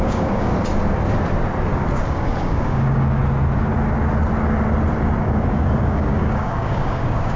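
Steady low rumbling background noise, with a low even hum joining in about two and a half seconds in and fading out near the end.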